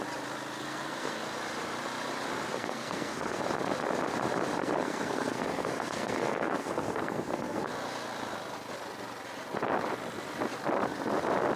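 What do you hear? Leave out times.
Motorcycle engine running as the bike rides a rough dirt track.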